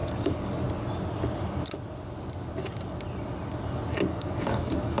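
Scattered clicks and light knocks from a hand working an ignition coil into place among engine parts, over a steady low hum.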